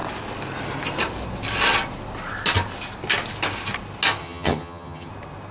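Handling noise from a homemade wooden-boom beam antenna and its coax cable being worked on paving slabs: some rustling about half a second in, then a handful of sharp clicks and knocks.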